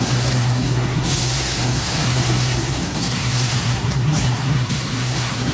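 Water dripped by hand onto a hot steel billhook blade, sizzling and hissing in uneven spurts as it flashes to steam. Under it runs a steady low machine hum.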